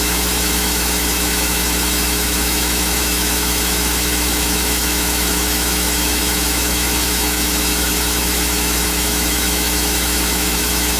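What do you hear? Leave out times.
Steady electrical hum and hiss with no voice, unchanging throughout. The recording feed has lost the reading, which goes on in the room but is not picked up.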